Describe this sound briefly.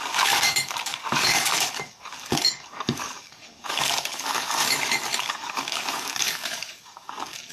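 Dry, brittle shards of dark NMZhK laundry soap crackling and clattering as they drop into a metal mortar.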